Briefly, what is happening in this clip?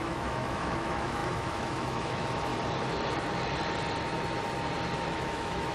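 Boeing 737-700's CFM56 jet engines running at idle as the airliner is pushed back and taxis off.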